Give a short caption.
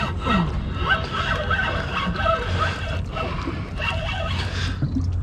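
Low wind rumble on the microphone over water lapping around a small boat, with faint voices in the background.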